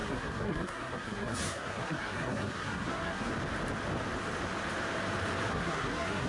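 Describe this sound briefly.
Wind buffeting the microphone over a steady low rumble from a MARC commuter train standing alongside.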